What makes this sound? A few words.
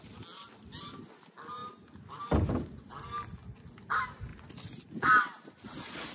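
animal calls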